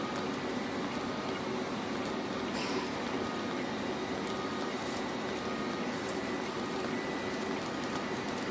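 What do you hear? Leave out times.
Robotic welding arc burning along a stainless-steel tube-to-tube T-joint: a steady, even hiss over a low hum.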